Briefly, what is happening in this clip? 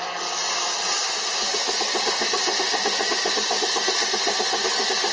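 Steam traction engine driving a belt-fed sawmill under load.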